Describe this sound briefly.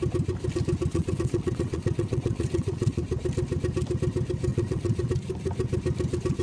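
Small engine of a motorized outrigger fishing boat running steadily, with a fast, even beat that does not change.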